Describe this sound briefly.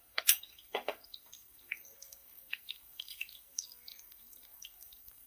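Patties frying in hot oil.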